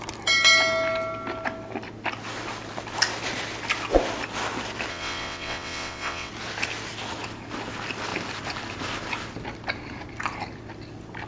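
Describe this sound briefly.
Close-up sounds of a person eating boiled seafood: quiet chewing and biting with crunchy, wet noise and scattered clicks.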